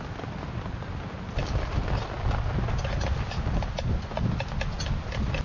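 Low rumble of wind buffeting the microphone, with scattered sharp crackles and ticks over it. It gets louder abruptly under two seconds in and drops back shortly before the end.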